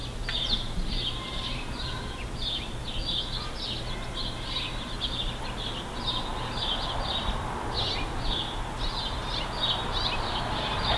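Birds chirping: a steady stream of short, high chirps several times a second, over a faint steady low hum.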